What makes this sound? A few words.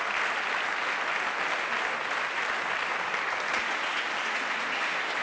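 applause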